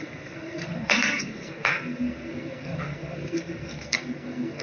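Crisp snapping clicks as florets are plucked by hand off a raw banana flower: a quick cluster about a second in, one sharp snap just before two seconds, and a few lighter ones around four seconds.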